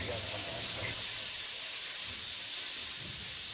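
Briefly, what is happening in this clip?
Small narrow-gauge steam locomotive letting off steam.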